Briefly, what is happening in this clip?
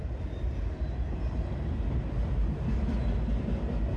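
CSX freight train of autorack cars rolling steadily past a grade crossing: a continuous loud rumble of steel wheels on rail.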